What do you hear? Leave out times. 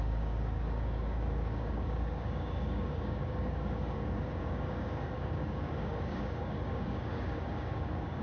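Bus running on the road, its engine and drivetrain making a really loud noise.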